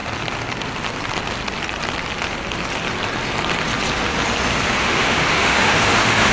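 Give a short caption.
Steady rain falling on the street.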